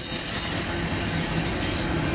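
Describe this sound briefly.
Loaded double-stack container well cars rolling past, a steady rumble and clatter of steel wheels on rail.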